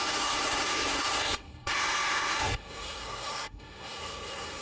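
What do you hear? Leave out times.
Diesel freight locomotive's air horn sounding a series of steady blasts.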